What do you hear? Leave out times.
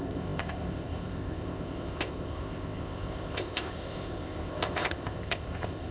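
JCB 3DX backhoe loader's diesel engine running steadily as the backhoe arm digs and swings soil, its note swelling a few times under hydraulic load.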